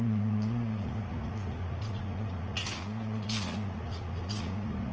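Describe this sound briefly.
A steady low electrical hum.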